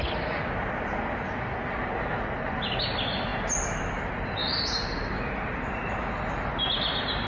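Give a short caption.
A songbird singing a long run of short, high twittering phrases with brief gaps between them, over a steady low background hum.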